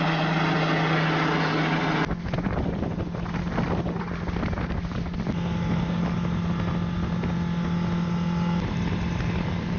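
Yamaha 150 hp four-stroke outboard running at speed, a steady engine tone under the rush of wind on the microphone and the boat's wake. It follows a steady droning hum that cuts off sharply about two seconds in.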